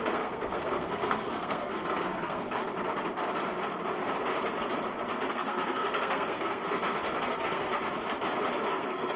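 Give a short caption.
GateKeeper, a Bolliger & Mabillard wing coaster.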